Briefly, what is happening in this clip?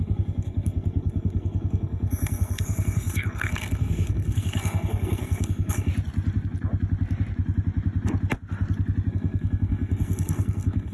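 A steady low rumble with a fast, even pulse, like an engine running.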